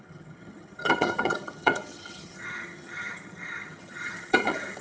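Butter sizzling as it melts and foams in a stainless-steel pot while a spoon stirs it. The spoon clinks and scrapes against the pot in a quick burst about a second in, then swishes round regularly, with another clink near the end.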